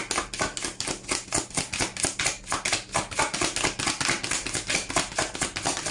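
A deck of tarot cards being shuffled by hand: a rapid, even run of card-on-card clicks, about six or seven a second.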